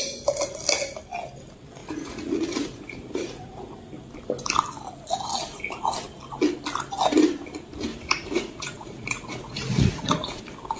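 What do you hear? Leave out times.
Pani puri being chewed close to the microphone: crisp puri shells crunching and mouth-chewing sounds, a long run of short sharp crunches throughout.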